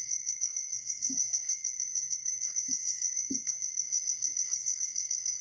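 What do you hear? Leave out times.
A cricket chirping steadily in rapid, even pulses, with faint scratches of a marker drawing on a whiteboard.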